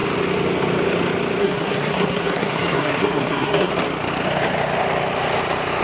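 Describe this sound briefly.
Single-stage snowblower engine running steadily while it clears a driveway, its drone swelling and easing a few times as it works through the snow.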